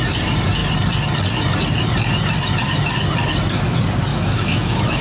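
Wire balloon whisk stirring a thick milk-and-melted-chocolate mixture in a stainless steel saucepan, clinking and scraping against the pan in quick, evenly repeated strokes, over a low steady hum.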